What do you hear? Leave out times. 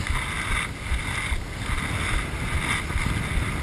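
Wind rumbling on an action camera's microphone.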